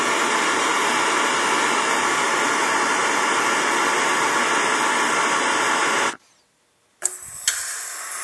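Propane torch flame hissing steadily as it heats a small piece of hacksaw-blade spring steel, shut off about six and a half seconds in. After a short silence the hot steel is plunged into the quench can and sizzles for about two seconds.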